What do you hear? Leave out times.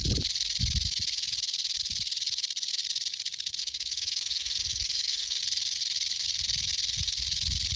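Eastern diamondback rattlesnake rattling its tail without a break: a steady, high buzz, its defensive warning at a person standing close. A few low thumps sound underneath.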